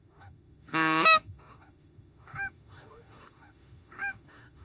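Canada geese honking: one loud, close honk about a second in, then fainter scattered honks from an incoming flock.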